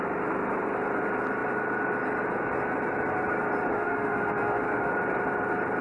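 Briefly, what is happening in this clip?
Go-kart engine running hard at a steady speed, heard from the kart itself. Its note rises and falls a little through the corners.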